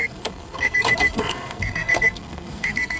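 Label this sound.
car warning chime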